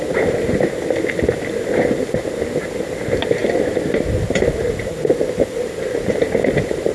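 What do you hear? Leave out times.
Mountain bike moving over a rough, dry dirt single track. The bike rattles steadily and the tyres crunch over dirt and dry leaves, with irregular clicks and knocks throughout.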